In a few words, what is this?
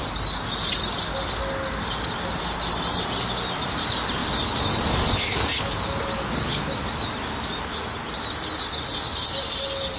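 siskin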